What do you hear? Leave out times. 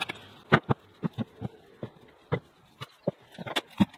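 Irregular sharp knocks and clatters of old wood offcuts and garden debris being tossed into a galvanised metal rubbish bin and dug out of the undergrowth.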